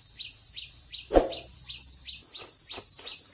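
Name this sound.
insects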